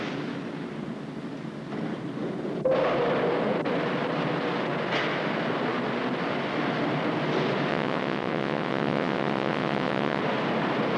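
Steel mill plant noise: a steady machinery din that steps up louder about two and a half seconds in, with a brief metallic squeal at that moment.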